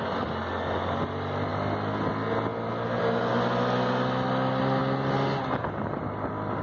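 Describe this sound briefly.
Hero Glamour FI's 125 cc single-cylinder engine pulling under load on the move.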